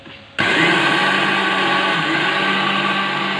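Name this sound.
mixer grinder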